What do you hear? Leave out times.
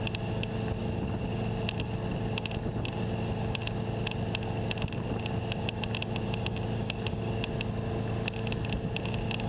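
MasterCraft ski boat's inboard engine running steadily at towing speed, with water and wind noise from the boat moving fast through the wake.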